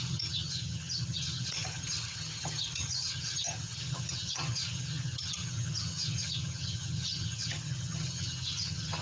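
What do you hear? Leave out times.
Metal clicks and clinks of a socket wrench loosening the 8 mm oil-filter cover bolts on a Suzuki Raider J 110 engine.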